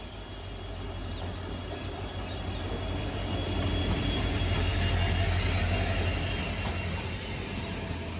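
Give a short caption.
Diesel-hauled passenger train passing on the adjacent track.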